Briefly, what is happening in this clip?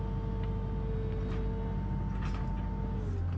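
Skid loader engine running steadily while its boom attachment lifts a roof truss.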